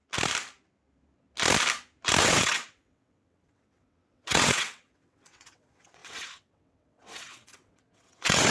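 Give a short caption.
Handheld cordless power tool spinning the cylinder head bolts loose on a Honda CBR250R engine. It runs in a few short bursts.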